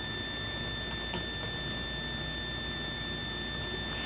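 Steady low background hum and hiss with a few thin, steady high whining tones; a couple of faint clicks about a second in.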